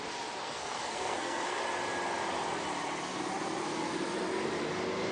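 A vehicle engine running, its pitch drifting slowly up and down, over a steady rushing noise.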